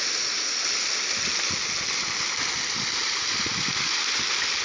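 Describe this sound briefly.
Waterfall spray pouring and splashing down a mossy rock face into a shallow stream: a steady, hissing rush of falling water.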